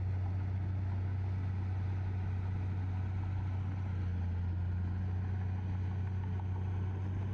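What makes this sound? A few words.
bulldozer engine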